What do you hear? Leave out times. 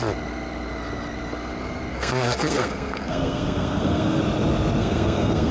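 Triumph Tiger 800 XC's three-cylinder engine running steadily at low trail pace, heard from a helmet-mounted camera.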